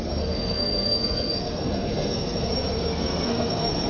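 Express passenger train running on the rails: a steady, loud rumble of wheels on track with thin, high-pitched squeal tones held steady above it.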